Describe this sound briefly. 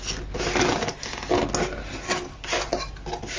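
Cardboard webcam box being opened by hand: the seal tab picked and torn, the inner box slid out of its sleeve and the lid flap lifted, making scattered taps, scrapes and rustles.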